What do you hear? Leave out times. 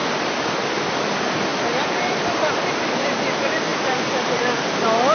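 Rushing river water, a steady hiss that jumps abruptly in level several times.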